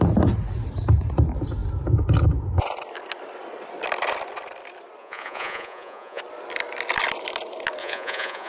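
Hand socket ratchet clicking in short bursts as screws are worked loose from plastic hull panels, with a few sharp clacks of tool handling in the first second or so.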